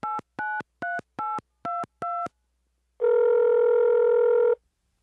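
A phone call being placed: about seven quick touch-tone keypad beeps as a number is dialed, then one long ringing tone on the line. A short click near the end as the call is picked up.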